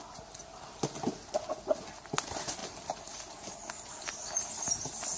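Muscovy ducks on gravelly ground: scattered clicks and taps with a few short, soft calls, and a high hiss near the end.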